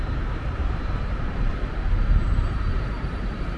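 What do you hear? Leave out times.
Outdoor city ambience: a continuous low rumble with a faint steady hum above it.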